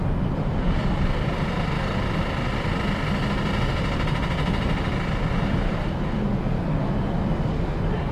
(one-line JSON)
{"title": "ferry Helsinki-Tallin, windy", "date": "2017-10-16 13:20:00", "description": "little storm overboard, 7 deck", "latitude": "59.79", "longitude": "24.84", "timezone": "Europe/Tallinn"}